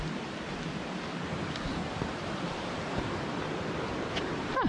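Steady rushing noise of flowing creek water. Near the end, a short falling voice sound.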